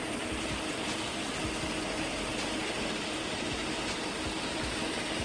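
A steady machine hum with a constant low note over a continuous rushing noise, with irregular low thuds underneath.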